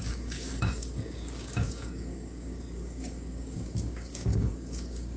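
Plastic scoop working a raw ground-beef mixture out of a glass bowl and into a bell pepper: a few soft, scattered knocks and scrapes, the loudest a double knock about four and a half seconds in.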